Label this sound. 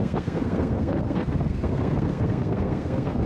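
wind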